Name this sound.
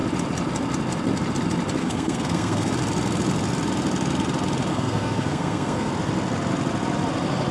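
go-kart engine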